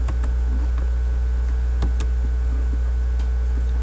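A steady low hum in the recording, with a few faint, separate computer mouse clicks.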